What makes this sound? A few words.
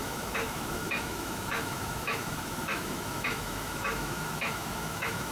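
ticking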